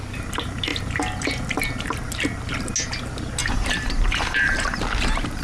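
Vegetable oil poured from a plastic jerrycan into a black iron kadai, glugging and splashing in quick, irregular spurts.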